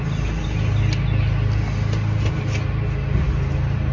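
Lawnmower engine running steadily in the background, a low even hum, with a few faint ticks over it.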